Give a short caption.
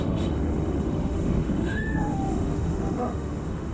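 A moving vehicle's steady low rumble of engine and road noise, with wind hiss on the microphone.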